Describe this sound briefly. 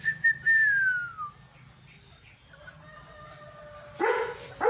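Serama bantam roosters crowing again and again, with shorter calls between.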